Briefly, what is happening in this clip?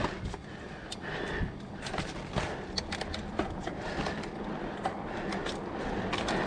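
Mountain bike being ridden over a rough dirt trail: tyre noise on dirt with many irregular clicks and knocks as the bike rattles over bumps.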